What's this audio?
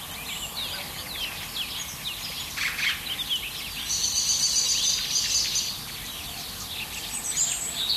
amb - outdoor birds crows
ambience, ambiance, ambient, soundscape, nature, galiza, field-recording, crows, outdoor, birds